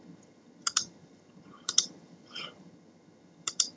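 Three computer mouse clicks, each a quick press-and-release pair. They come about a second in, about two seconds in and near the end, with near silence between.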